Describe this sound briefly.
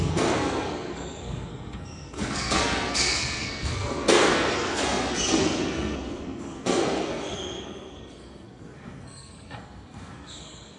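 Squash rally: the ball cracks off the rackets and smacks against the court walls in quick succession, with sneakers squeaking on the wooden floor.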